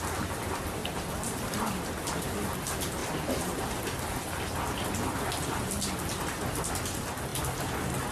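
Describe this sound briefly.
Steady rain falling, with many small sharp drop ticks through an even hiss.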